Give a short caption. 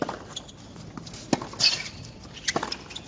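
Tennis rally: rackets striking the ball back and forth.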